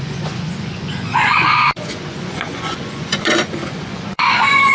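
A rooster crowing twice, once about a second in and again near the end, the second call held steady before dropping off. A few light knocks fall between the calls.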